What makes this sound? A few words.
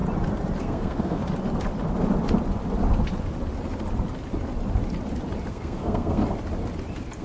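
thunderstorm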